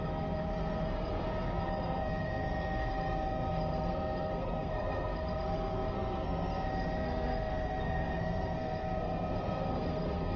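Bell 206 JetRanger helicopter in flight, heard from inside the cockpit: a steady turbine whine of several high tones over a loud low rumble from the rotor and airframe.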